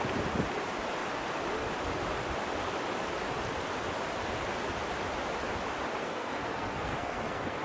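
Steady rushing of a mountain stream flowing over stones and gravel, an even hiss with no change in level.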